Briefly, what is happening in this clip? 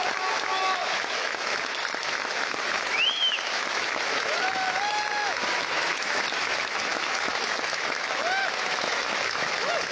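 A concert audience applauding steadily throughout.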